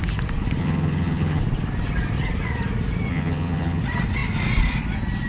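A rooster crowing, faint over a steady low rumble.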